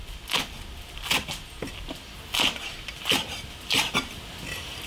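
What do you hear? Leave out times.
Kitchen knife chopping local chili peppers on a cutting board.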